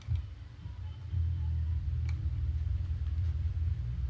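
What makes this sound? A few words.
hand tool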